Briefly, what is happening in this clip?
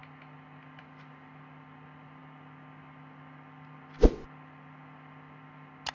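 Small 12 V DC cooling fan running steadily off a homemade transformer-and-rectifier supply, a constant hum. Several sharp clicks and knocks from the multimeter being handled and its dial turned.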